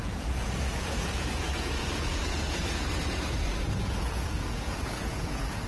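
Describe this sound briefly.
A car, a dark SUV, driving past close by.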